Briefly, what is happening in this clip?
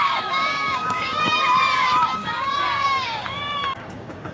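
A group of football players yelling and whooping together as they run in a pack, many voices overlapping.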